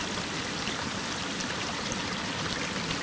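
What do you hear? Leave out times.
Mountain waterfall pouring down a rock face: a steady, even rush of falling water.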